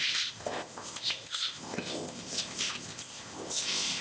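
Close-miked handling of ear-cleaning tools in a plastic tray: irregular soft rustles and light clicks, several a second.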